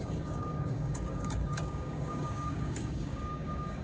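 Perkins diesel generator engine running steadily at constant speed, a low even rumble.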